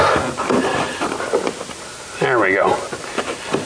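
Light clicks and taps of crown molding being pressed and shifted against a ceiling corner and a wooden jig, with a short murmur from the man about two and a half seconds in.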